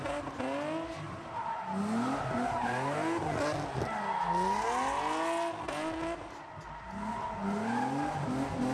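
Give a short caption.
Infiniti G35 coupe's 3.5-litre V6 revving up and down over and over.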